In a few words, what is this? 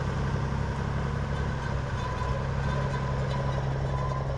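truck engine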